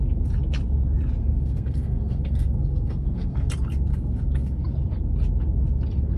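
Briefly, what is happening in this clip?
Close-up chewing of a mouthful of burrito, many small wet clicks and crunches from the mouth, over a steady low hum inside a car.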